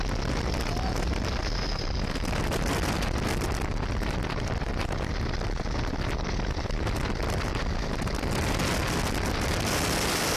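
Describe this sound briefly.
Motorcycle riding along a road, its engine noise mixed with a steady rush of wind on the microphone.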